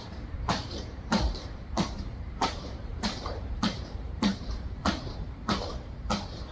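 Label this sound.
battle rope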